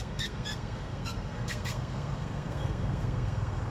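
Small caged parakeets (budgerigars) giving a quick run of short, high chirps, most of them in the first two seconds, over a steady low rumble of street traffic.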